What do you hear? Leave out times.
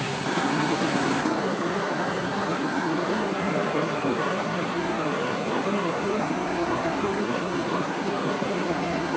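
Steady rushing noise of air and airflow inside an airliner cockpit in cruise flight.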